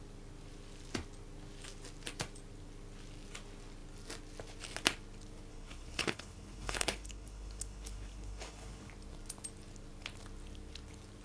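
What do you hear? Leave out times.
A dog nosing and rummaging inside a yellow padded paper mailer, the envelope crinkling and crackling in scattered bursts.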